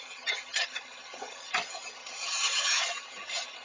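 Hand handling objects on a workbench: a few sharp clicks and taps as things are picked up and set down, then a brief rustling scrape about two and a half seconds in as a paper plate is slid across the cutting mat.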